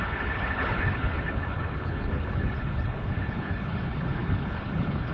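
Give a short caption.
Twin jet engines of a Turkish Airlines Airbus A330 running as the airliner rolls along the runway.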